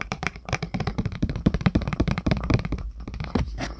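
Fingers and nails handling a tarot card close to the microphone: a rapid run of small clicks and scratches that thins out near the end.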